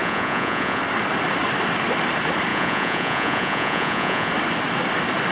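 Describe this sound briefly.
Shallow river water rushing steadily over rocks and a weir covered by the current: a constant, unbroken rush.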